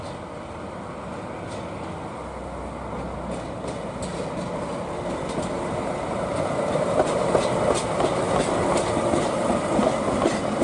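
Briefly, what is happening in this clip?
JR DE10 diesel-hydraulic locomotive running light past at low speed, its engine running and its wheels clacking over rail joints.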